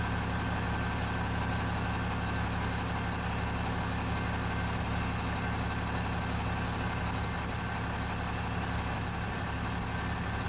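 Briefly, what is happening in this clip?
Steady diesel engine drone with a faint high tone riding over it, from the locomotive of an MBTA commuter train coming toward the crossing.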